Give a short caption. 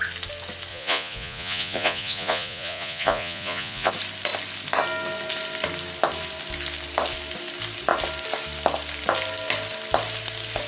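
Gond (edible gum) frying in hot ghee in an aluminium kadai, sizzling and crackling with many sharp pops as the pieces puff up, while a spatula stirs and scrapes the pan.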